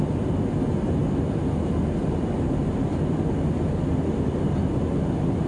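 Steady cabin noise inside an Airbus A319 in flight: engine and airflow noise, deep and even, heard from a window seat over the wing.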